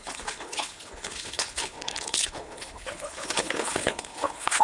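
Desi rooster clucking and giving short squawks while held upside down by its legs and handled, louder near the end, over scuffing and rustling from the handling.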